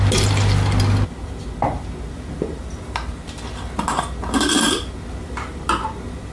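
Light clinks and knocks of glass mason-jar drinking glasses, with their metal lids and straws, being handled. The loudest clinks come a little after four seconds in, with a brief ring, after a low hum in the first second or so.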